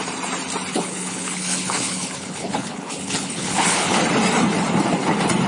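Komatsu hydraulic excavator's diesel engine running with a steady hum, over scattered knocks and clatter of rock. About three and a half seconds in, a louder rush of falling rock comes as a bucketload is dumped into a dump truck bed.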